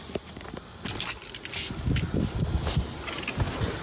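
A bunch of car keys jangling and clicking as they are handled, starting about a second in.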